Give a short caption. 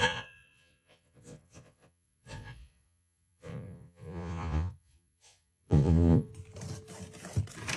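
Kitchen handling sounds around a stainless steel mixing bowl.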